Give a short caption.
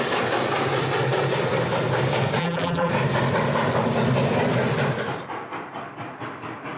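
Steam locomotive chuffing loudly and rapidly, the exhaust beats coming in quick succession.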